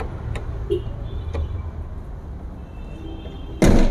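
The steel bonnet of a 2000 Toyota G Corolla is lowered and slams shut with one loud bang near the end. A few faint clicks come before it as the bonnet is handled.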